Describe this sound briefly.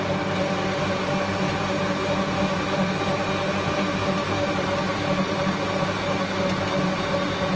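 Stand mixer's motor running steadily as its dough hook kneads a stiff brioche dough.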